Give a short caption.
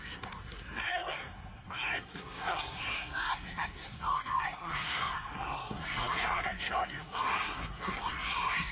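Several high-pitched young voices shouting and calling out across the field, overlapping one another, over a low steady rumble.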